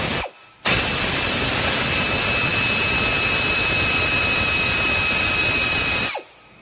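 Power tool running on a socket to spin out the idler pulley's 15 mm bolt: a steady high whine over loud hiss. It cuts out briefly about half a second in, then runs for about five and a half seconds and winds down with a falling whine near the end.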